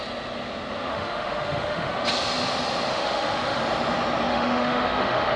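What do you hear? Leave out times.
An SNCF Fret BB 75000-series diesel-electric locomotive passes.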